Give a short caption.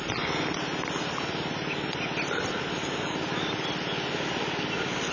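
A few clicks and knocks.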